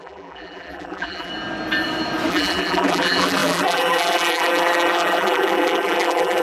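Norfolk Southern diesel locomotive's air horn sounding as the train approaches: several short blasts, then a louder long blast beginning about three and a half seconds in, over the rumble of the locomotive.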